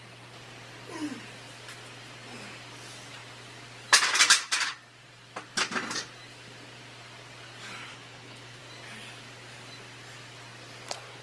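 Heavy 100-pound hex dumbbells clanking against a metal rack as they are set down: a loud, ringing clatter of several hits about four seconds in, then a shorter clank a second later. A steady low hum runs underneath.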